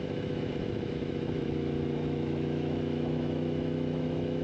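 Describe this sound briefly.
Crossplane inline-four (CP4) engine of a 2015 Yamaha R1M, through an Akrapovic exhaust, running at steady revs.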